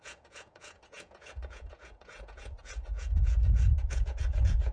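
Hand scraper drawn in quick repeated strokes along the back of an Osage orange bow stave, about three strokes a second, shaving off the early wood around a knot down to the chosen growth ring. A low rumble builds in the second half and is the loudest thing there.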